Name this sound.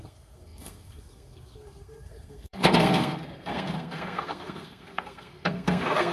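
voice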